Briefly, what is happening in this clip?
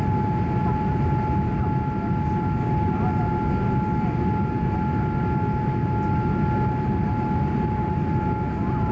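Cabin noise of a Boeing 787 Dreamliner climbing after take-off, heard from a window seat over the wing: a steady deep roar of engines and airflow with a constant high whine running through it.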